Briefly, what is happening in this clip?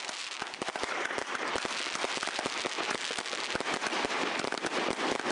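Consumer firework cakes firing a continuous barrage: rapid launch shots and dense crackling from the bursts.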